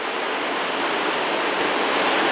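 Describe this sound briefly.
Surf washing over a rocky shore.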